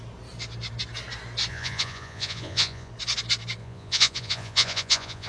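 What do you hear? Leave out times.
French bulldog sniffing and snuffling with quick, short, noisy breaths as it pushes its nose in, over a steady low hum.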